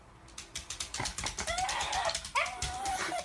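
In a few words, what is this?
dog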